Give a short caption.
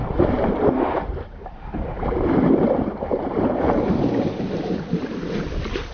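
Water rushing and splashing along a sailboat's hull as the bow cuts through ocean waves, surging and easing, with wind buffeting the microphone.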